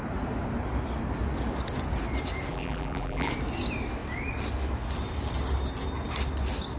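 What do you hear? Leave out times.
Australian Shepherd puppy and Alaskan Malamute playing on gravel: faint scuffs and clicks of paws and a trailing leash.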